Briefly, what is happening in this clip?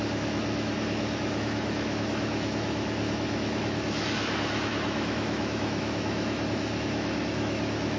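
Industrial drum wood chipper, driven by a 110 kW electric motor, running steadily with no wood being fed: a constant hum made of several steady tones over a hiss.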